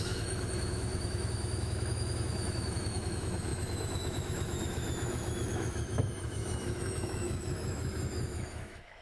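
Jet airliner passing low overhead: steady engine noise with high turbine whines that slowly fall in pitch, cutting off suddenly about nine seconds in.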